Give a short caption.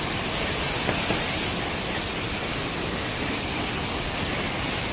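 Rushing water of a waterfall and its stream, a steady even hiss with no break.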